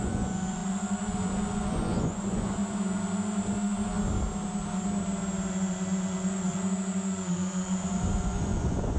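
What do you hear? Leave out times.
VISUO XS809HW quadcopter's motors and propellers whining steadily in flight, heard from a GoPro riding on the drone, the pitch wavering and dipping as the throttle changes. The drone is carrying a GoPro 4 that is too heavy for it. An uneven low rumble of moving air on the microphone runs underneath.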